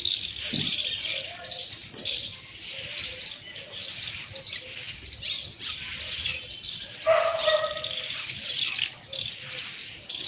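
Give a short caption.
Birds chirping in a dense, continuous chorus of short high-pitched notes.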